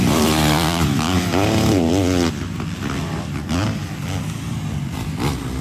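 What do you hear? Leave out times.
Motocross bikes racing on a dirt track, engines revving up and falling off again and again as riders hit the throttle for jumps and corners. Several bikes swell louder as they pass, one after another.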